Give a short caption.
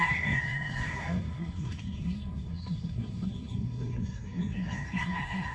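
Gamefowl roosters crowing.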